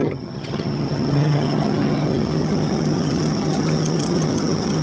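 Crickets chirring in one steady high tone over a low, even outdoor rush, with a short low hum about one and a half seconds in.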